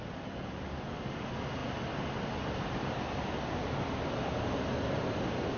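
Steady rumble and rush of a passenger train running, heard from on board, growing slightly louder.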